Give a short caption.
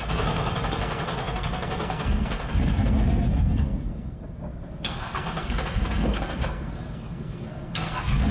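An engine installed in an old pickup on jack stands being started.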